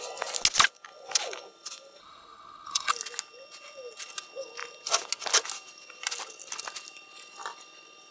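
Sparse short clicks and taps, the loudest a sharp double click about half a second in, with further small clusters around three and five seconds in.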